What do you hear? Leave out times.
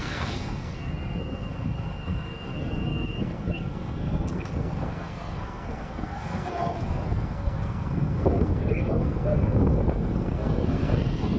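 Highway traffic heard from a moving vehicle: a steady low wind rumble on the microphone.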